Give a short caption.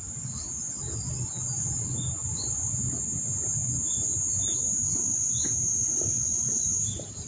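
Steady, high-pitched shrill of summer insects in the trees.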